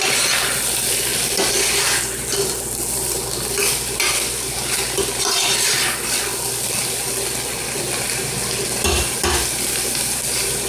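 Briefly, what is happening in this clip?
Metal slotted spoon stirring and scraping browned ground beef and sausage in a pot while the meat sizzles steadily.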